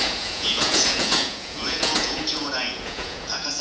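A public-address voice announcement over station platform noise.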